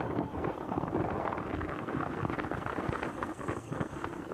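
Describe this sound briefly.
Wind buffeting the microphone on a moving motorcycle, over the bike's engine and tyre noise.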